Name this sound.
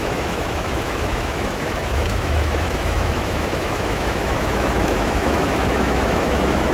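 rain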